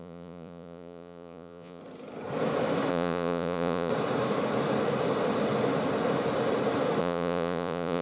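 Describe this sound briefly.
Tesla Model S climate system running while parked.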